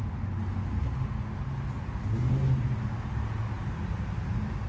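Dodge Ram pickup truck engines running as the trucks roll slowly across a parking lot, a steady low rumble that swells louder about two and a half seconds in.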